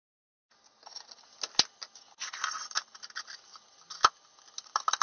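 Handling noise from the wired circuit-board chassis of a stall warning tone generator as it is drawn out of its cylindrical case. After a short silence come a few sharp clicks and clinks, with a scraping rustle about two and a half seconds in and a quick run of clicks near the end.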